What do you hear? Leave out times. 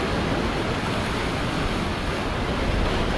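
Ocean waves breaking and washing onto a sandy beach in a continuous surf wash that swells and eases.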